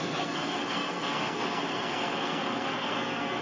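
Steady whir of ventilation and cooling fans running in a mobile communications truck's radio equipment bay, with a faint high tone cutting in and out a few times.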